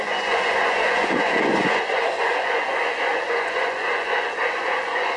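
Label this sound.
model train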